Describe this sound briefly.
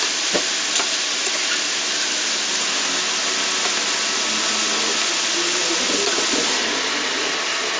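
Coconut milk with dried moringa and dried anchovies simmering in an aluminium pan while it is stirred with a metal ladle. It makes a steady sizzling hiss with scattered sharp ticks and pops.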